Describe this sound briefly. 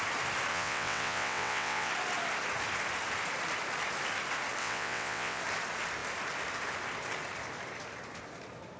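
Large opera-house audience applauding steadily at a curtain call.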